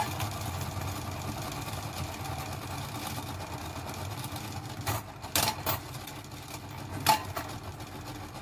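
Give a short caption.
Clockwork spring motor of a 1950s West German tin wind-up juggling-elephant toy running steadily, whirring as it spins the propellers and drives the celluloid balls up the corkscrew. A few sharp clicks sound here and there, some in quick pairs.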